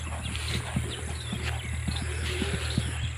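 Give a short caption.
Hoofbeats of a ridden horse going at a fast pace over soft farmland soil.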